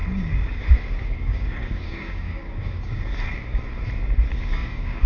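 Low rumbling handling noise from a body-worn camera as a climber moves on the wall. There is a sharp knock about half a second in and another near the end.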